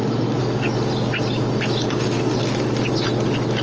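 Fresh cheese curds being chewed, giving off faint, short rubbery squeaks against the teeth: the squeak that marks curds as fresh.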